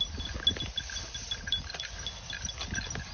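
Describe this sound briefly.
Cattle grazing close by, tearing and munching grass in irregular crunches over a low rumble. A faint, steady high-pitched ringing runs underneath throughout.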